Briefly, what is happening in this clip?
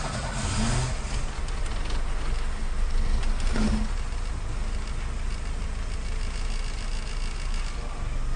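Volkswagen Parati Surf's four-cylinder engine started remotely from a smartphone alarm app.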